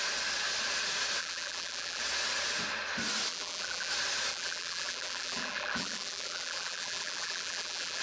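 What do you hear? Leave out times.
Airless paint spray gun, fed by a Graco 395 sprayer, hissing steadily as it atomises paint onto the trim.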